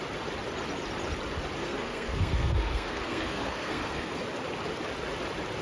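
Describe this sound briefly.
River water rushing steadily over rocks in a shallow riffle, with a few short low bumps.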